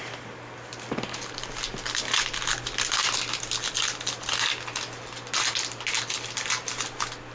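A Panini Prizm trading-card pack's wrapper being torn open and crinkled by hand: a dense run of crackling from about a second in that thins out to a few crinkles near the end.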